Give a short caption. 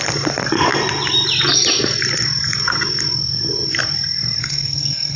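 A steady, high, single-pitched insect trill.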